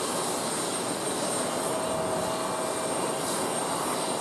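Boeing 767 freighter's jet engines running steadily as the plane rolls along the ground, a constant rushing noise with a steady high whine and a lower hum.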